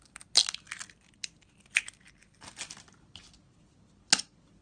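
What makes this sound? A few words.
eggshell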